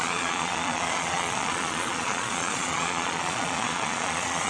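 Handheld butane torch flame hissing steadily as it is passed over freshly poured epoxy resin.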